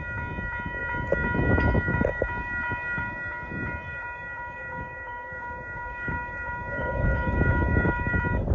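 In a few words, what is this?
crossing bell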